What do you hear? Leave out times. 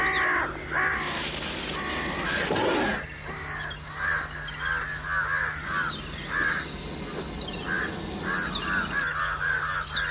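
Crows cawing again and again.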